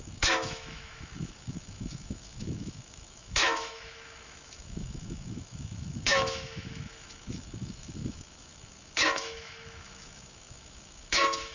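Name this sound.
rifle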